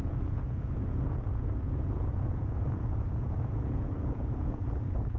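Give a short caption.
Heavy wind buffeting on the microphone of a moving motorcycle, with the bike's engine running steadily underneath.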